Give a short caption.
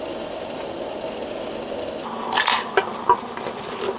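Kitchenware clatter: light clinks, taps and knocks of dishes, a small pot and utensils being handled.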